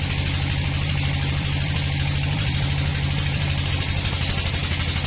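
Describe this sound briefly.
Vertical band sawmill running steadily as its blade resaws a thick slab of very hard wood. A low machine drone with a fast, even pulse runs under a constant hiss of the cut.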